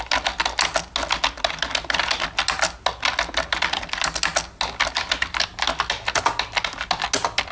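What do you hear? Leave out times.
Fast, continuous keyboard typing.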